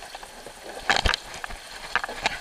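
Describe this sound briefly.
Whitewater kayak paddle strokes.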